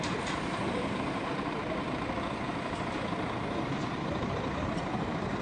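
Steady street traffic noise: the even rumble and hiss of road vehicles, a city bus among them.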